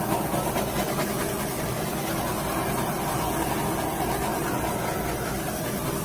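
Handheld torch flame hissing steadily as it is swept over wet acrylic pour paint.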